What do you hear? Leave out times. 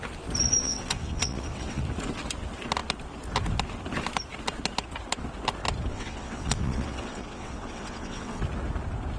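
Mountain bike riding fast down a forest singletrack: knobby tyres rolling over dirt, roots and stones with a continuous low rumble, and the bike rattling in many short sharp clicks as it goes over the bumps.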